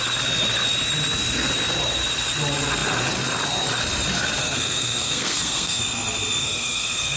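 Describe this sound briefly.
A 1/24-scale SCX24 RC pull truck's small electric motor and gears whining steadily under load as it drags a pulling sled over dirt.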